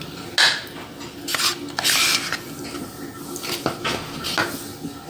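A metal spoon stirring and breaking up thick curd in a bowl. There is a sharp tap of the spoon on the bowl about half a second in, then soft wet scraping and squishing, and two more light taps later on.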